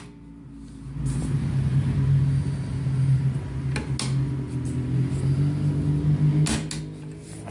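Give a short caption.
Handling of a full-metal replica rifle.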